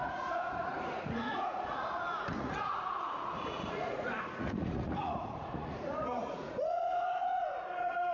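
Shouting voices of a wrestling crowd and the wrestlers, with a heavy thud on the ring canvas about five seconds in and one long held yell near the end.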